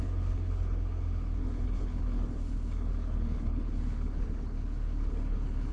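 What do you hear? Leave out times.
Motorcycle running at low town speed, a steady engine note under heavy wind rumble on the microphone.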